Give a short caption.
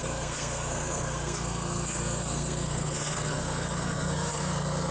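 Walk-behind snowblower engine running steadily while throwing snow.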